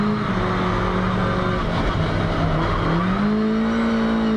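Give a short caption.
Ford Cortina race car engine heard from inside the car, running hard at high revs. The pitch repeatedly dips and climbs back as the revs fall and rise.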